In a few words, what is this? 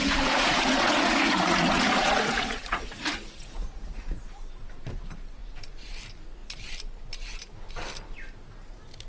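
vegetable peeler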